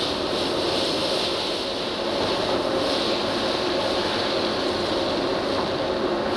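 Wieland FS-216 industrial wet-and-dry vacuum running steadily, air rushing through the suction nozzle as it pulls metal chips and coolant out of the inside of a metalworking machine.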